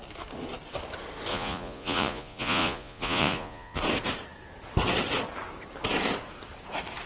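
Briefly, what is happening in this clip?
Irregular rustling, scuffing and rubbing noises from a handler and a horse moving close together.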